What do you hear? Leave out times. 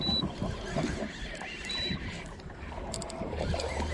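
Wind buffeting the microphone over open water, with low rumbling gusts and a broad rustling noise, and several short high-pitched beeps scattered through.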